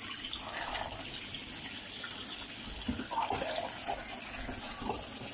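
Kitchen tap running steadily into a stainless-steel pot of chicken and vegetables in the sink, filling it with water. A few faint knocks in the middle as the chicken is moved about in the pot.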